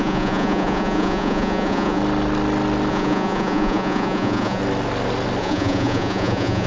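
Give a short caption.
Briggs & Stratton single-cylinder engine on a lawnmower running steadily.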